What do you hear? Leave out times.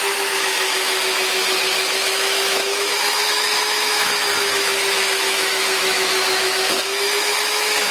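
WORX WG305 14-inch corded electric chainsaw running at full speed and cutting through a birch log, a steady motor whine with chain and wood noise. It cuts smoothly, without chattering or jumping.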